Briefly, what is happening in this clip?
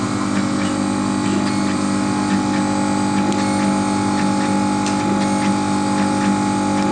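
Laser cutter running while it cuts a thin wooden sheet: a steady machine hum from its fans and air pump, with faint irregular ticks as the head moves.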